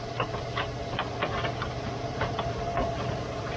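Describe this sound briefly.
Plastic radiator fan shroud being wiggled and slid out of an engine bay: irregular clicks, knocks and scrapes of plastic against plastic and metal.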